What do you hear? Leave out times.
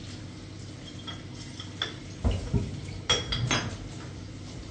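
Dishes and metal utensils being handled: scattered clinks and knocks, some ringing briefly, in irregular clusters.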